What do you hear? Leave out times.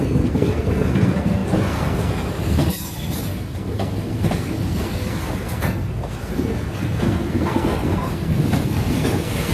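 Freight train's hopper and tank cars rolling past, wheels running steadily on the rails. Short high-pitched wheel squeals come a few times.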